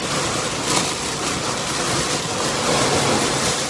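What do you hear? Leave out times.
Plastic shopping bag rustling and crinkling as pink rose wall decorations are handled and packed into it, with a few louder crackles.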